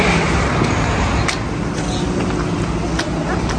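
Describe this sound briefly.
Outdoor street ambience: a steady low rumble of traffic with people's voices in the background and a few faint clicks.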